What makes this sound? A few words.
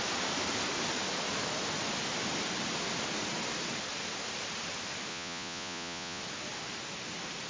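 waterfall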